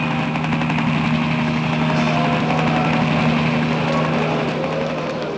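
A steady mechanical drone with a low hum, swelling slightly in the middle and fading toward the end.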